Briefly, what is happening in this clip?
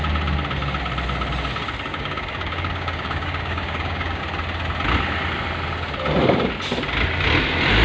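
Diesel engines of a Hino dump truck and a Hidromek motor grader working hard, their deep running note swelling and easing as the grader pushes the truck stuck in the mud.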